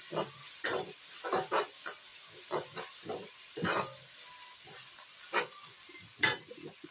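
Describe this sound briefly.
Metal spatula scraping and knocking against a stainless steel wok as a red paste sizzles in hot oil.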